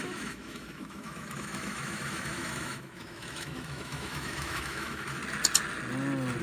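Small electric motor of a battery-powered toy locomotive whirring, with its plastic wheels and magnetically coupled plastic cars rattling along a wooden surface. Two quick sharp clicks about five and a half seconds in.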